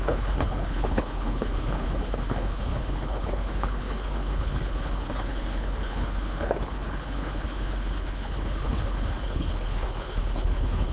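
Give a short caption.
Isuzu D-Max pickup crawling in low range over a steep, rocky, washed-out track. The diesel engine runs steadily while loose stones crackle and pop under the tyres.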